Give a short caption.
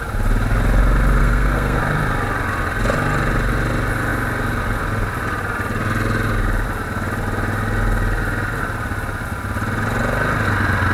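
ATV engine running steadily at low speed as the quad rides along.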